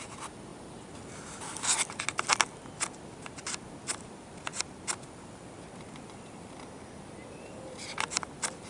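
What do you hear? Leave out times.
Camera handling noise.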